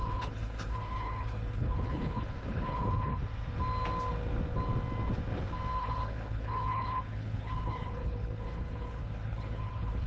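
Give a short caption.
Bobcat T66 compact track loader's backup alarm beeping in a steady, evenly spaced rhythm over its diesel engine running as it handles the sign.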